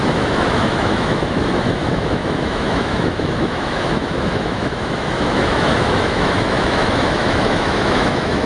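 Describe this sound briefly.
Steady roar of Iguaçu Falls: a great volume of water pouring over the falls and churning in the river below.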